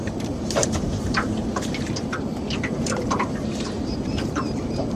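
Irregular small clicks and ticks from handling a flathead and fishing tackle while the lure is worked out of the fish's mouth, over a steady background hiss.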